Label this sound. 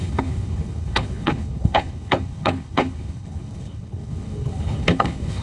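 wood striking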